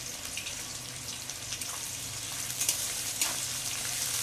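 Sliced onions sizzling steadily in hot mustard oil in an aluminium kadai, with a few short scrapes of a metal spatula stirring them against the pan.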